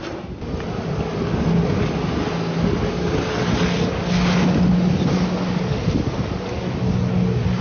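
Jet ski engine running out on the water with a steady drone, louder about halfway through, with wind on the microphone.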